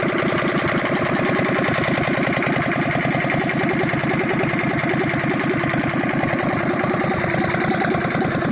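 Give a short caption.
The air-cooled V-twin engine of a modified Craftsman riding mower running steadily with an even, rapid firing beat, on one of its first runs after the rebuild.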